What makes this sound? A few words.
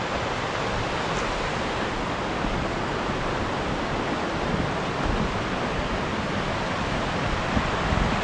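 stream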